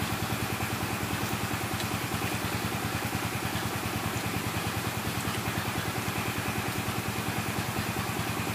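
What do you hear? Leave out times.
A steady low drone, like a small engine idling, with fine even pulsing and no change in level.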